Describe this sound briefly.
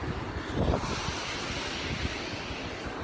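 Steady rush of river water pouring over the dam and through the fish ladder.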